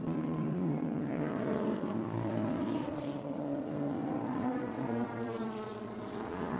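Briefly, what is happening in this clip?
Race car engines being driven hard through a corner one after another, rising in pitch under acceleration and dropping sharply on lifts and downshifts, several times over.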